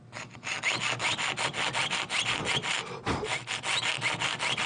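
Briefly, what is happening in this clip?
Jeweler's saw with a very fine blade piercing out a metal clock-wheel blank, rapid back-and-forth rasping strokes.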